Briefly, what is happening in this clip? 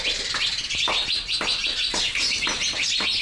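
Bajra millet dough being slapped between the palms to shape a rotla: a long run of short, quick pats.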